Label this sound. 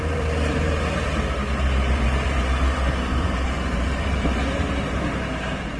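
truck engine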